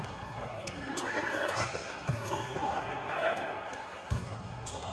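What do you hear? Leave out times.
Indoor volleyball being played in a large, echoing gym: sharp hits of hands on the ball and the ball striking the floor, mixed with players' shouts and chatter.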